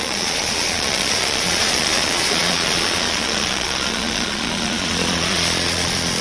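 Steady watery hiss of traffic moving through a flooded road, with a vehicle engine hum coming in about two and a half seconds in and changing pitch near the end as a bus drives through the water.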